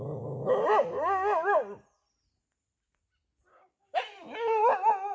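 A dog growling low, then whining in a high, wavering voice. After a pause of about two seconds it whines again.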